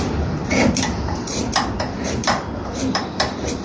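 Hand bearing puller wound by its T-bar to pull a ball bearing off an electric water-pump motor shaft: a string of irregular light metallic clicks and ticks.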